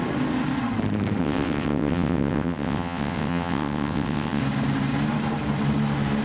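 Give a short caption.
Helimax Form 500 quadcopter's electric motors and propellers, heard from the onboard camera in flight: a steady buzzing hum that wavers slightly in pitch as the throttle is worked.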